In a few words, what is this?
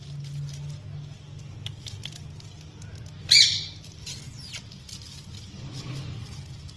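parakeet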